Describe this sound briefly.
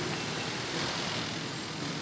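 Steady street traffic noise, with motor vehicle engines running.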